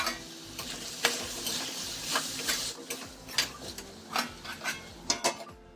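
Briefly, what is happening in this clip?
A steel spoon stirring potato and pointed gourd (parwal) pieces in a steel kadhai, scraping and clinking against the pan.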